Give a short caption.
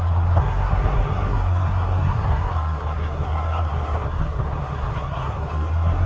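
Ram 3500's 6.7-litre High Output Cummins turbo-diesel running at low speed under load while moving a fifth-wheel trailer, a steady low rumble.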